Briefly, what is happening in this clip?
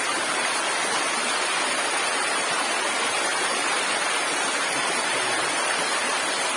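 River water rushing over rocks in a small cascade, a steady, even rush with no change throughout.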